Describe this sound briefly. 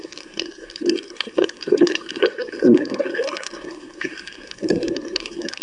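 Underwater reef ambience: a steady crackle of sharp clicks from snapping shrimp, with louder bursts of rapid rattling.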